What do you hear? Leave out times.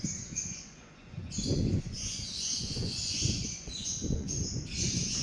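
Caged lovebird chirping in a high, nearly unbroken stream of twittering.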